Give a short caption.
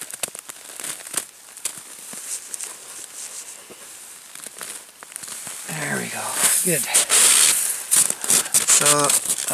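Crackling, tearing and crunching as a ruffed grouse, held down by its wings under a boot on snow, is pulled apart by its feet to strip out the breast meat.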